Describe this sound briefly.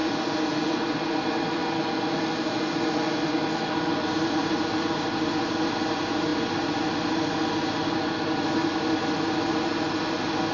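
Airbrush spraying paint onto a scale-model car body, a steady hiss of air over a constant motor hum, with the hiss thinning briefly a few times as the trigger is eased.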